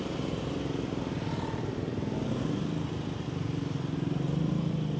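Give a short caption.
A scooter engine running along with the surrounding road traffic, a steady rumble.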